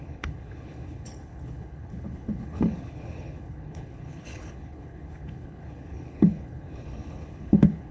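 Light clicks and taps of a knife's metal fittings being handled and fitted together by hand, with a few sharper knocks, the loudest two near the end as the pommel nut goes on.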